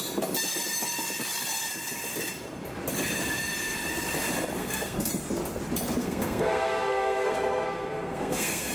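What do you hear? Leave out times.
A string of empty hopper cars rolling past close by, with a steady rumble and clatter of wheels on the rails.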